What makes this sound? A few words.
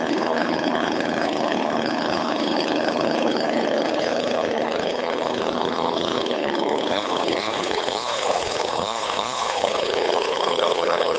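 chainsaw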